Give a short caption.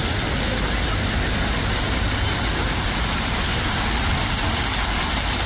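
Water from an artificial waterfall fountain pouring down stone columns into a pool, a steady rushing splash that grows louder as it is approached, over a constant low rumble.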